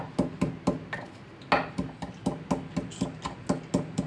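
Wooden pestle pounding coriander leaves, green chillies and salt in a deep wooden mortar: a steady run of knocks, about four a second, with a short pause a little over a second in.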